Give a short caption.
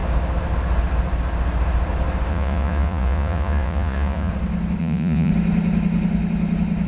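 New GE ES44AC diesel-electric locomotives idling, their GEVO-12 V12 diesels giving a steady low rumble.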